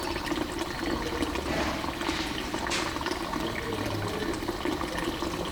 Rue Saint-Mary, Orcet, France - Fontaine devant l'église
20 September 2010